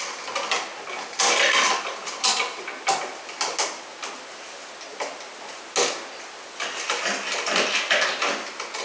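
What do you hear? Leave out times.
Light metallic clicks and scrapes of needle-nose pliers bending copper wires onto the screw terminals of a GFI receptacle. They come in irregular clusters, with a few sharper single ticks.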